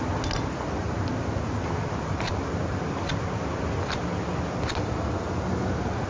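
Steady low rumble of distant aircraft engines, with about six sharp clicks at uneven intervals.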